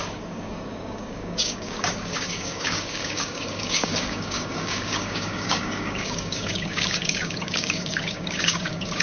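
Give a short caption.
Water splashing and sloshing in a plastic tub as a soapy cat is scrubbed and rinsed by hand, in short irregular splashes over a steady hum.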